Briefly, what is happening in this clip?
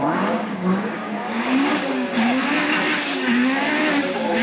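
Hatchback race car's engine revved hard up a loose hill course, its pitch climbing and dropping again and again with gear changes and lifts through the corners, with tyre noise on the loose surface.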